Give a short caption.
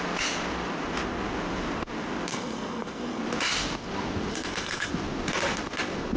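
Plastic toy crossbow and foam-dart guns being handled: a dozen or more sharp plastic clicks and snaps at irregular spacing, some in quick clusters, over a steady low hum.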